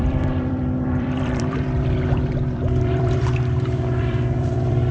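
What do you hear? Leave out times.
Steady drone of a distant motor holding one pitch throughout, with small splashes of water as a hand works through the shallow marsh.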